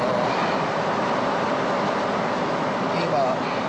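Steady cabin noise of a Boeing 777-300ER airliner in cruise: a constant rush of engine and airflow noise inside the cabin.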